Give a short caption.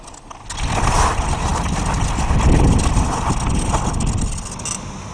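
Bicycle ride noise along a rough campsite track: a rush of noise with many small clicks and rattles.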